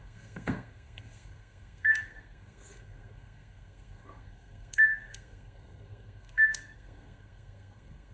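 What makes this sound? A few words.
car radio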